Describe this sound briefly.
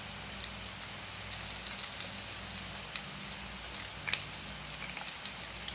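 Cats eating dry cat food from plastic bowls: irregular sharp crunches and clicks of kibble being chewed, over a steady low hum.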